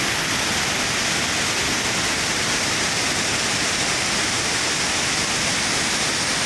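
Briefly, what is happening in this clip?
Sekinoo Falls, a wide waterfall pouring in several streams into a plunge pool, with rapids over boulders below it: a steady, unbroken rush and hiss of falling water.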